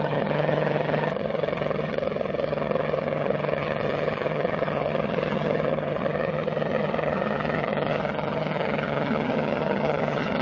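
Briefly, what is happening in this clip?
Bell 412 four-bladed, twin-engine utility helicopter flying past: steady rotor and turbine noise with a held high whine.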